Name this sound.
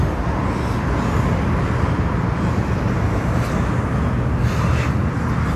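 traffic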